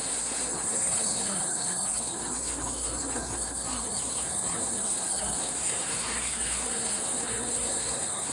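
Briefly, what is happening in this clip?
Wood-Mizer portable band sawmill running as it saws a log: the electric motor and band blade give a steady whir and hiss, with a constant hum underneath.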